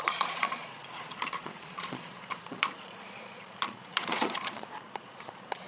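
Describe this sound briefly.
Diagonal wire cutters snipping through the wiring of an old stereo receiver: irregular sharp snips and clicks, with the wire bundles rustling as they are pulled. A low steady hum runs underneath.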